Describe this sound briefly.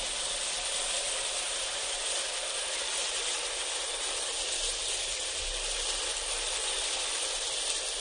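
A steady, even hiss, strongest in the high range.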